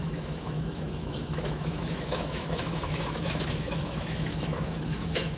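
Silicone spatula stirring chocolate syrup in a stainless steel stockpot on the stove: a soft, wet swishing and scraping, with a few light taps against the pot near the end.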